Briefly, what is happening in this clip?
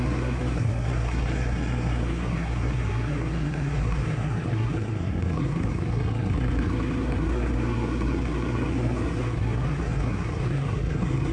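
Quad bike (ATV) engine running steadily while riding a dirt track, its pitch stepping up and down a little with the throttle, over a steady rush of tyre and wind noise.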